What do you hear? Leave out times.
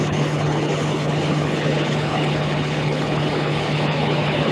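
Steady outdoor street noise with a constant low hum.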